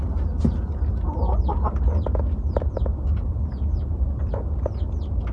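Domestic chickens calling: a few low clucks between about one and two and a half seconds in, over many short, high, falling peeps, with a steady low hum underneath.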